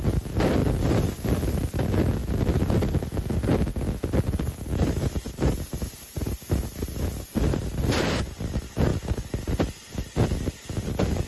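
Fiber laser cutting head cutting sheet metal: a loud, rough rushing hiss of assist gas and sparks that flickers rapidly in level, with several brief drops in the second half.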